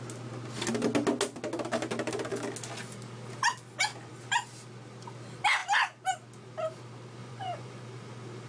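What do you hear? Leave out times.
Pug barking at a plastic gallon water jug in short, high yips, grouped in twos and threes.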